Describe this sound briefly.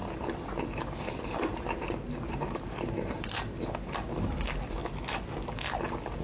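A man chewing mouthfuls of rice and chicken adobo, with irregular wet smacks and clicks of the mouth.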